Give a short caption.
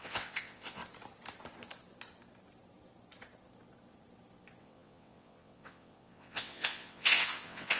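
A cardboard shipping box being cut open and unpacked.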